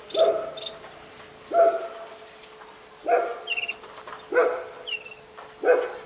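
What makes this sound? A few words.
dog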